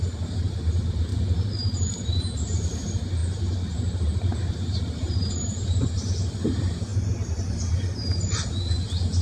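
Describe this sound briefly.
Birds chirping in short high calls.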